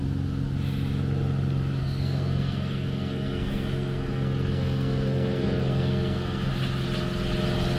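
An engine idling steadily, a low hum that holds one pitch.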